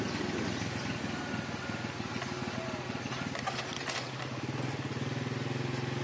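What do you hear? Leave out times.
Motorcycle engine running steadily while it is ridden over a rough, unpaved construction road, with scattered knocks and rattles from the bumps.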